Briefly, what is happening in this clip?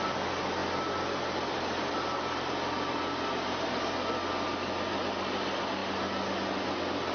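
Diesel tractor-trailer engine running at a steady speed: a constant low hum under a wash of steady noise.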